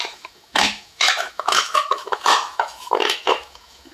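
Clear plastic packaging crinkling in the hands, with small clicks of plastic craft pieces being handled, in a rapid irregular series that stops shortly before the end.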